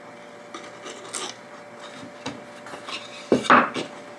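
Razor knife cutting and scraping through glued cork on a wooden board in short, faint strokes, then two louder knocks of the wooden pieces being handled on the bench about three and a half seconds in.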